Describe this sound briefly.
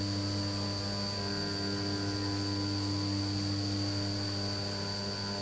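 DN Solutions (Doosan) DEM 4000 CNC mill cutting a chamfer with a 3/8-inch chamfer mill spinning at 6000 rpm under flood coolant: a steady machining hum with a high whine over it.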